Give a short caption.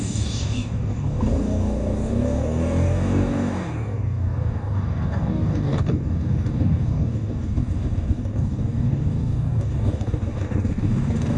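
Off-road engines.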